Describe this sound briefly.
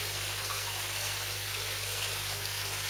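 Steady splashing rush of running water in a koi pond, with a steady low hum underneath.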